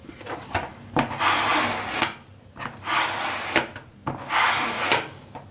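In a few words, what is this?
leather rubbing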